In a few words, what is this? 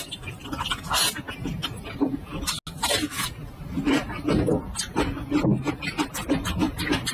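eating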